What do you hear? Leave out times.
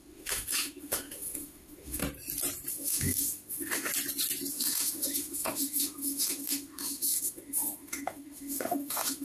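Cardboard headphone box and its packaging being handled and opened: irregular scrapes, taps and rustles.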